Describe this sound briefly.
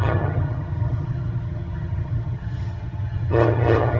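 Air horn of an approaching diesel freight locomotive blowing groups of blasts over the growing rumble of the train. The last and loudest group, two long, one short and one long, is the standard grade-crossing warning.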